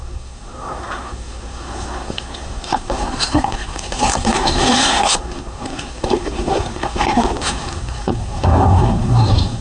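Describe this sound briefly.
Handheld camera handling noise in a quiet, reverberant room: scattered clicks and rustles over a low rumble.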